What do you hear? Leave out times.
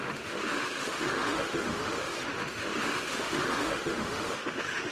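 Shallow river water splashing and churning as a brown bear charges through it hunting salmon.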